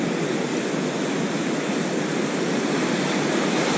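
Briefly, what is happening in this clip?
Ocean surf washing in steadily.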